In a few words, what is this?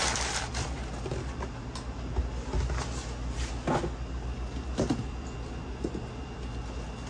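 tissue paper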